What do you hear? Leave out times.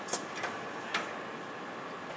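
Steady hum of engine assembly-line machinery.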